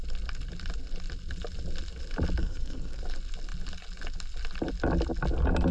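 Water sloshing and gurgling around an underwater camera held just below the surface, with scattered crackling clicks and a heavier rush of water near the end.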